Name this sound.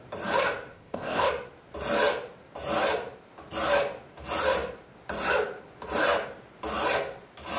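hand file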